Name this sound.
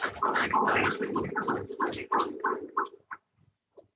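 handling noise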